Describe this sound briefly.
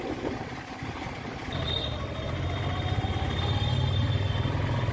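Road traffic crossing the bridge's road deck: a steady low rumble, with vehicle engines rising in pitch as they accelerate, several times over, and a few short high-pitched tones.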